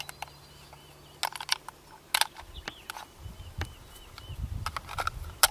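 Scattered sharp clicks and rustles of rifles and gear being handled, with a few faint high bird chirps and a low wind rumble on the microphone from about halfway.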